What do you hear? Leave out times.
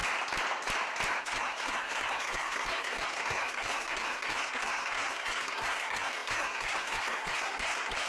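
Audience applauding steadily, many hands clapping in a room, with one clapper close by standing out in an even beat.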